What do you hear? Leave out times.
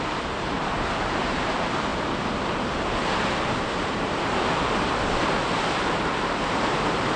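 The cruise ferry M/S Baltic Princess passes close by, making a steady rushing noise of hull wash and machinery, with a faint low hum coming and going.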